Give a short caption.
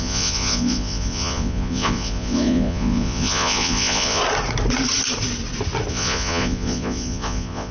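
A sheet of 80 g/m² printer paper being folded by hand: light rustling and crisp crackles as flaps are moved and creases pressed flat.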